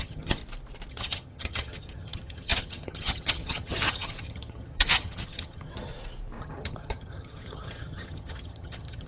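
Chopsticks picking at a grilled mackerel on aluminium foil: a string of sharp clicks and foil crinkles, thinning out after about six seconds.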